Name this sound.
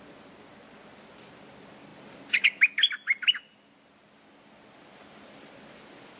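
bulbul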